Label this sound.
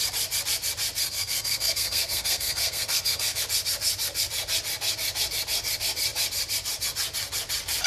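file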